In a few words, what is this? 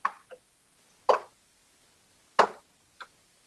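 clicks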